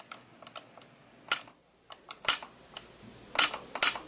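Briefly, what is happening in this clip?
Ellex Ultra Q YAG laser clicking sharply with each pulse as it is fired on a vitreous floater.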